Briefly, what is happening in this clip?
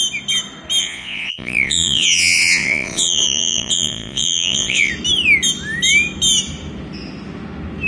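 Female green-winged saltator (trinca-ferro) calling for a mate: quick series of short rising whistled notes mixed with higher chirps, in phrases with brief gaps.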